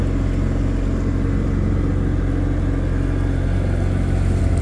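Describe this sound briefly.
A motorboat's engine running steadily with an even low hum, heard from on board.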